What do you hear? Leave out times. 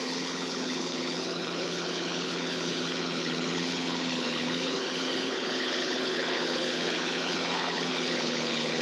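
Komatsu D50 crawler bulldozer's diesel engine running steadily as the blade pushes a pile of earth.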